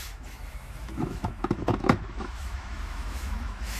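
Backing film being peeled off a small plastic stick-on interior trim piece: a quick run of crackles and clicks about a second in, over a steady low rumble.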